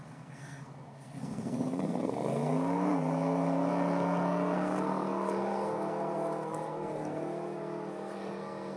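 Ford XB Falcon GT's V8 revved hard about one and a half seconds in, rising quickly in pitch and held at high revs as the car accelerates away across grass, then backing off near the end.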